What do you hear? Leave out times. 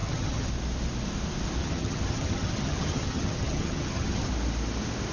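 Pilot boat running at speed: a steady rush of water along the hull and wind noise, over a deep, unsteady rumble.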